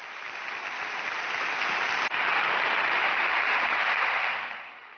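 Audience applauding, fading in, at its loudest about three seconds in, then fading away near the end.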